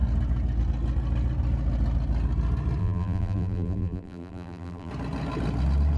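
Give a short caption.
Engine of an early-1970s Pontiac Firebird drag car rumbling at low revs as the car rolls slowly along.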